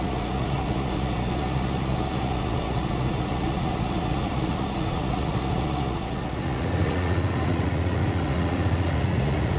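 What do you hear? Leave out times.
Claas Lexion combine harvester running steadily while harvesting.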